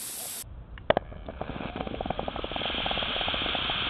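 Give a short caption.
Electrolysis-fed hydrogen–oxygen rocket test rig.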